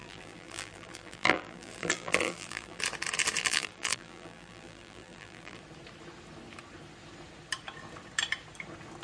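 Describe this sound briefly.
A wooden spoon clattering and scraping in a stainless steel bowl as rice is mixed.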